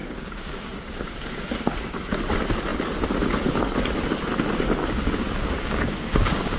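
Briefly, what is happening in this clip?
Mountain bike riding over a rough dirt trail: the bike rattles and knocks continuously over bumps, over tyre noise and a heavy rumble of wind on the microphone.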